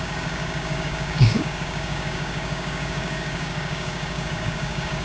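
Steady low mechanical hum of a running motor, evenly pulsing, with one brief sharp sound about a second in.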